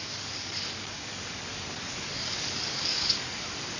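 Chalk drawn along a blackboard in two long strokes, a faint high scratching, the first in the opening second and the second from a little past two seconds in until it stops abruptly, over a steady hiss.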